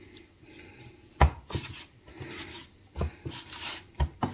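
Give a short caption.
Hands coating raw chicken pieces in a dry flour mix: irregular soft taps, clicks and rubbing as pieces are dredged and set down, one after another.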